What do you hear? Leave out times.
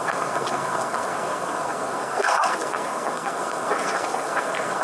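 Gentle water lapping and sloshing: a steady wash with a dozen short splashes at irregular intervals.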